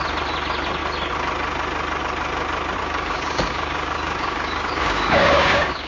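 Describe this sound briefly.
Engine running sound for a toy mini tractor: a steady run with a fast, even beat.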